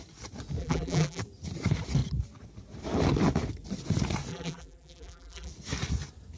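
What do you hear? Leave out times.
Quilted leather car floor mat being handled and pushed into place in the rear footwell: irregular rustling and scraping against the carpet, with scattered small clicks.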